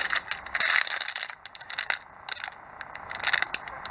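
Grey plastic model-kit sprues clicking against each other and a clear plastic bag crackling as they are handled. The clicks come thick and fast for about the first second, then scatter into sparser crackles.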